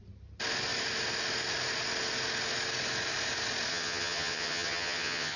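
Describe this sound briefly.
Electric drill running steadily and spinning a metal rod used in place of a lathe.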